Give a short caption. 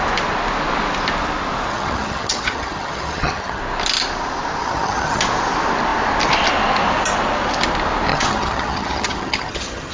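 Sharp clicks of a ratcheting hex tool tightening the crank arm bolt on a carbon bicycle crankset. A few scattered clicks come first.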